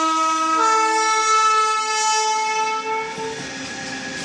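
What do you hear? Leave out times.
Indian Railways WAG12 electric freight locomotive sounding its horn in long blasts.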